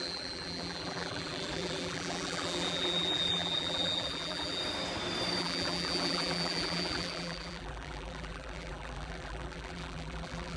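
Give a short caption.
MBTA commuter train led by a CTC-4 bilevel cab car arriving at a station.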